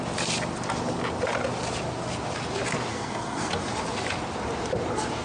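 Scattered light clicks and knocks of plastic as gloved hands fit the air intake duct and press down on the plastic air filter housing, the sharpest knock about four and a half seconds in. A steady low hum runs underneath.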